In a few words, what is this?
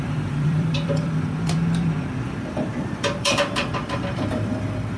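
screen-printing press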